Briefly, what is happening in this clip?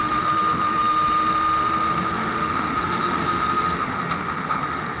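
Rental kart engine running at speed, its pitch slowly rising and falling as it revs.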